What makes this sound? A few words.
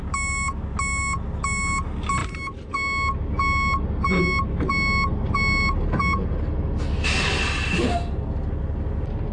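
backup alarm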